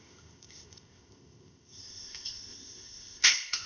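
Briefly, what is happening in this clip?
Handheld gas torch being lit.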